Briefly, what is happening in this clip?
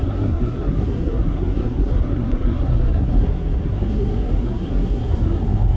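A car driving, heard from inside the cabin: a steady low rumble of engine and tyres on the road.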